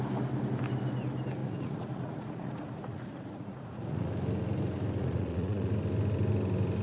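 A pickup truck's engine running as it drives away, easing off over the first few seconds. From about four seconds in, the small engine of a gasoline walk-behind push mower runs steadily and louder.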